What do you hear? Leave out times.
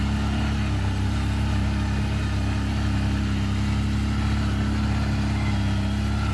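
ATV engine running steadily under way.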